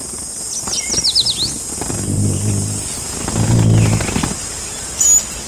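Tropical forest ambience: a steady high insect chorus, with a bird giving a quick run of about five falling chirps about a second in. Two soft low hums rise and fade around the middle.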